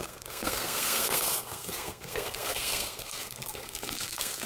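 Cardboard box and plastic wrapping rustling and scraping as a boxed glass blender jar is slid out of its packaging, with a few light knocks.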